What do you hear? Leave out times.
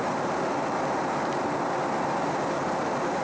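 Steady cabin noise of a Boeing 737-800 airliner in flight: the even rush of air along the fuselage and the hum of its CFM56-7B engines, with a few faint ticks.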